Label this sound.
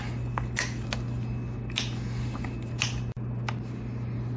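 hex key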